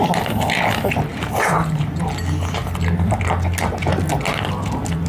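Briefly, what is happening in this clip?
Small dog eating dry kibble from a bowl: quick crunching and clicking of kibble in its teeth and against the bowl.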